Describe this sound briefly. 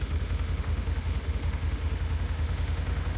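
ATV engine running while the quad is ridden.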